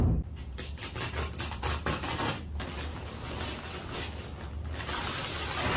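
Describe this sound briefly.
Household handling noises: a few small clicks.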